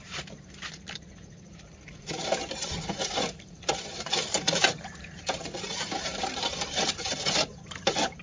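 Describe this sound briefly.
Steel ladle stirring and scraping in a stainless steel bowl of agar-agar mixed with coconut milk, with many short clinks.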